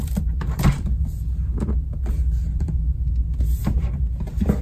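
Hands handling a rigid cardboard gift box, turning it over and pressing and rubbing at its lid, giving soft scrapes and light knocks over a steady low hum.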